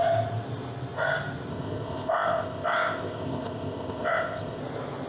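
A dog barking: five short barks, unevenly spaced.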